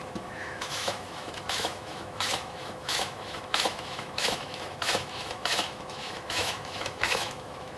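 An apple being sliced on a hand mandoline slicer: a steady run of about ten short scraping strokes, roughly one every two-thirds of a second, each shaving off a thin slice with the skin on.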